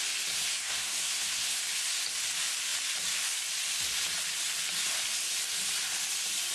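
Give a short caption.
Chicken strips, bell peppers and onion sizzling steadily in hot oil in a wok while being stirred and tossed with a wooden spatula.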